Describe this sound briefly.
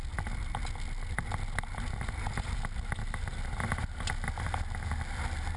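Honda Varadero's V-twin engine running steadily as the motorcycle rides a rough gravel track, with wind on the microphone and many small ticks and knocks.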